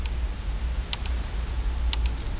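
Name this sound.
ticking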